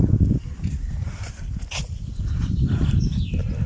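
Wind buffeting a phone microphone, a gusting low rumble, with a few light clicks of handling.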